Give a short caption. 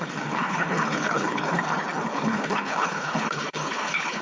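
Scuba regulator breathing underwater.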